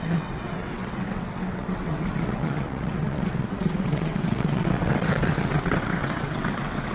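EP2K electric passenger locomotive approaching slowly: a steady low hum that grows gradually louder as it nears, with a brief hiss about halfway through.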